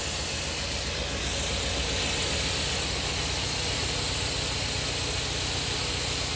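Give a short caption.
Large CNC machine rough-cutting a cast steel ring: a steady machining noise of low hum and high hiss.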